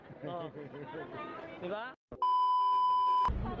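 Voices and crowd chatter, then a brief drop to silence and a loud, steady, high-pitched bleep tone lasting about a second, edited into the soundtrack, which cuts off abruptly.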